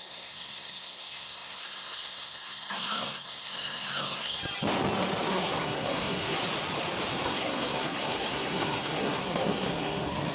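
Small electric angle grinder with a thin cut-off disc, running at speed and cutting into red-painted metal flashing sheet. It starts as a steady high whine with hiss, and the cutting grows heavier and fuller from about four and a half seconds in.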